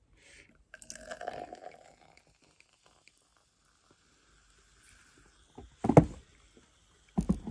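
Sparkling wine poured from the bottle into a tall glass, the liquid foaming up, followed by two loud thumps near the end.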